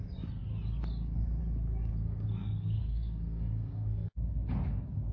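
Small birds chirping now and then over a steady low outdoor rumble. The sound cuts out completely for a moment near the end.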